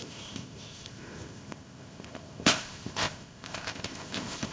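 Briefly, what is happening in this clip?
Plastic caution tape being peeled and torn off a cardboard box and crumpled in the hand, crinkling.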